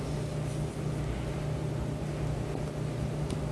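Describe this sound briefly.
A steady low hum.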